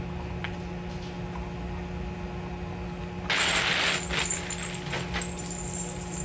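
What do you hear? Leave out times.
Unboxed pet items being handled.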